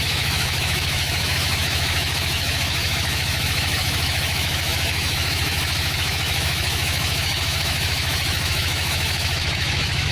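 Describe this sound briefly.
Band sawmill running steadily as its blade saws through a log: a constant low drone with an even rushing noise above it, unchanging throughout.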